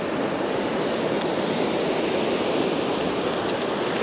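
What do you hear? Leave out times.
Steady wash of breaking surf and wind, with wind noise on the microphone and a few faint small clicks.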